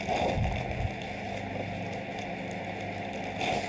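Two brief noisy handling sounds over a low steady room hum: one about half a second in, the other just before the end.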